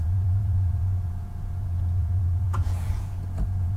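Steady low background hum with a few faint short clicks.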